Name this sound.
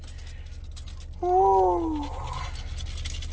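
lottery ticket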